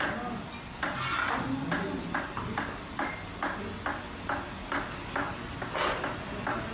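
Metal utensil clinking against metal cookware in a steady rhythm, about two to three strikes a second, with one louder clank about five and a half seconds in.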